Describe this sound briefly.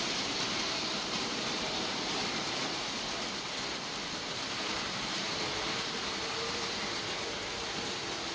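Märklin model trains running on the layout: a steady whir of motors and wheels rolling on metal track.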